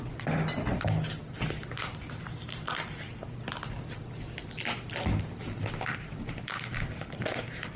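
Paper wrapper being peeled off a stick of butter by gloved hands: irregular crinkling and crackling.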